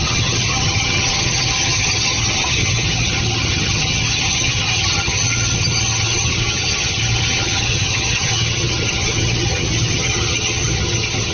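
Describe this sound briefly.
Vibratory bowl feeder running: a steady low hum under a continuous dense metallic rattle of M5 hex-head bolts jostling in the steel bowl and travelling along its spiral track.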